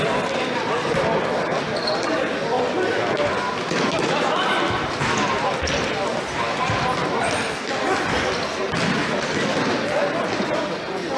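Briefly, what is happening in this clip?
Indoor soccer ball being kicked and bouncing on a sports-hall floor, with a few sharp thuds.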